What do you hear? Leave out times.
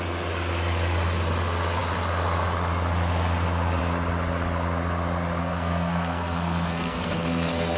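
Hart 40V brushless cordless push mower running steadily, its electric motor and blade making a strong low hum over a hiss as it cuts wet, thick grass into the bag. The motor's pitch rises and settles back a few times as the load changes.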